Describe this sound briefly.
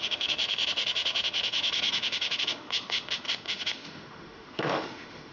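Nail buffer block rubbed rapidly back and forth over a natural fingernail, roughing off its dead surface layers so a patch will stick. Two runs of quick strokes with a short break between, a few single strokes.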